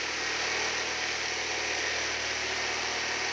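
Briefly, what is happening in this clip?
Corded electric jigsaw running without a pause, its blade cutting along a wooden board.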